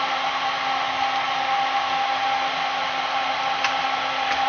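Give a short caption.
Fog machine fan running steadily: an even whir with a constant tone.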